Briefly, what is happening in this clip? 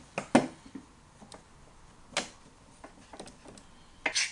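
Scattered light knocks and clicks with short rubbing of wood on wood, as a small Dutchman patch block is fitted by hand into a chipped window sash.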